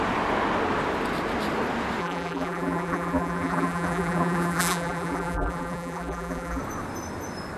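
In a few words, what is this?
traffic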